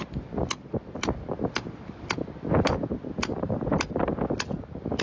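Hammer striking a steel chisel held against rock, about two blows a second in a steady rhythm, each blow a sharp metallic clink with a brief high ring. The chisel is being driven into the rock to cut out a fossil.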